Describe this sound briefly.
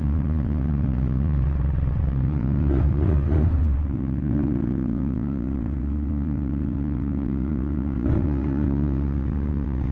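Off-road vehicle engine running steadily under way, its pitch shifting a few times as the throttle changes.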